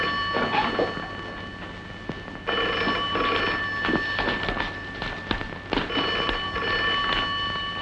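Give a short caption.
A telephone bell ringing repeatedly for an incoming call that goes unanswered for a while.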